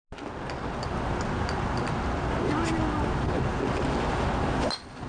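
Steady outdoor background noise with faint distant voices, then one sharp, loud crack about four and a half seconds in.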